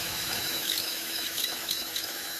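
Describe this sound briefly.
Cordless 20V drill with a larger bit boring into a brick wall, running with a steady whine in long stretches broken by a few short pauses.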